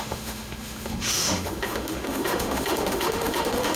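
Janome sewing machine starting up and stitching along a hoodie zipper, a quick run of needle strokes that begins about halfway through. A brief swish comes just before it, about a second in.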